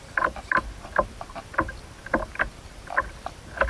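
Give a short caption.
Small waves slapping against the kayak's plastic hull.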